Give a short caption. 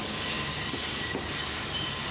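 Narrow-gauge steam train heard from its carriage while running: a steady rumble of wheels on rail with a thin, steady squeal from the wheels.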